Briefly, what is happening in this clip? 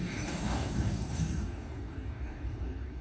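Covered hopper cars of a BNSF sand train rolling steadily past: a heavy low rumble of steel wheels on rail, with a faint thin high wheel squeal over it.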